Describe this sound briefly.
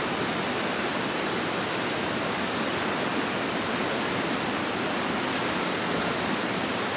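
Whitewater rapids rushing: a loud, steady, even noise of fast-moving water.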